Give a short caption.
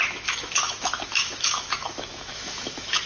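Close-up wet chewing of spicy braised octopus.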